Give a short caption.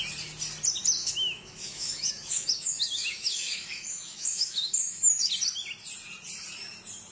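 Yellow-fronted (Mozambique) canary singing a fast, continuous stream of high twittering chirps.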